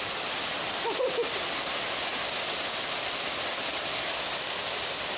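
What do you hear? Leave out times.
Small hail and rain coming down steadily on a patio and lawn.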